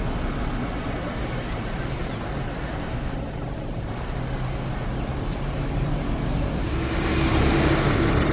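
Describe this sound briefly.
Jet engines of a Boeing 777 at takeoff thrust: a steady rumbling roar as the airliner climbs away.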